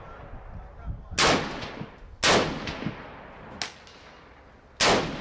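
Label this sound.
rifle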